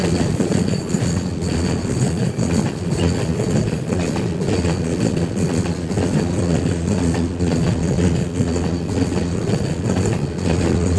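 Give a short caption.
Container freight train's loaded flat wagons rolling steadily past on steel rails: a continuous rumble of wheels with a running clickety-clack.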